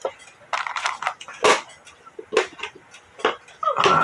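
Scattered light knocks and clicks of a wooden clock case being handled and turned over on a workbench, one sharper knock a little under two seconds in, then a short scrape of wood near the end.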